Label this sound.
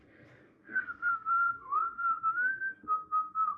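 whistling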